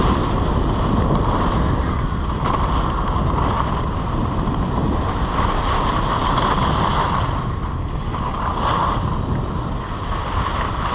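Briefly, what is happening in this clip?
Wind buffeting an action camera's microphone during a downhill ski run, mixed with skis sliding over the snow.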